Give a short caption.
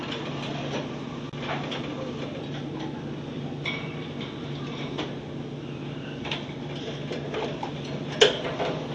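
Baby parrots shifting about in shredded bedding in a plastic basket: scattered small clicks, taps and scratchy rustles, with a few brief high squeaks, over a steady low hum.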